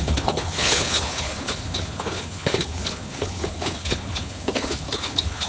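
Metal spatula scraping and clicking against a wok as food is stir-fried over a high gas flame, with frying sizzle and a steady low burner rumble beneath. A louder burst of hiss comes about half a second in as the flames flare.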